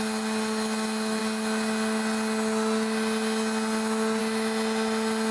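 Electric mouse detail sander running at full speed, a steady motor hum with a hiss from the sanding pad as it is passed lightly over a workpiece.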